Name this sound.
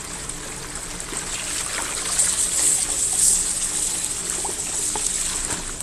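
pool cleaner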